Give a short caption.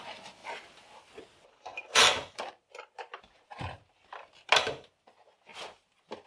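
Irregular knocks, clicks and rustling of car interior parts being handled and pulled out: a seat, carpet and plastic trim panels knocking and scraping against the body and floor.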